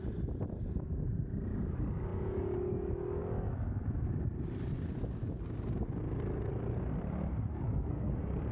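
Dual-sport motorcycle engines running as other dirt bikes ride up and one passes close by, over a heavy low rumble of wind on the microphone.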